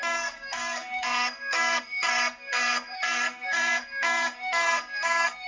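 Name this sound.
fire alarm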